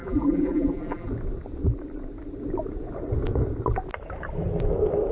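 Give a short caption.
Muffled underwater sound from a camera held below the surface: water moving and burbling around the swimmer, with a steady low rumble and a few sharp clicks.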